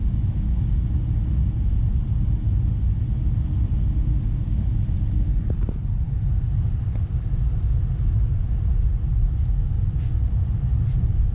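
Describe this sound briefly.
ES2G Lastochka electric multiple unit running, a steady low rumble heard inside the passenger car.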